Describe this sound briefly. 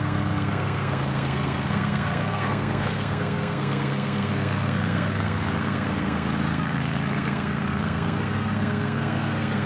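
Zero-turn riding lawn mower with a 60-inch deck running steadily while mowing, its engine hum under a constant rushing noise from the blades.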